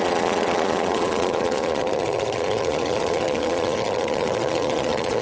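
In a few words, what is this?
engine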